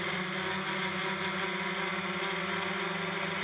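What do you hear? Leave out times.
DJI Phantom quadcopter's electric motors and propellers, a steady loud buzzing whine picked up close by the onboard camera's microphone. Its pitch swells and dips briefly a few times.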